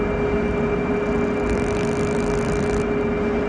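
Steady machine hum with a constant pitched tone over a noisy whir.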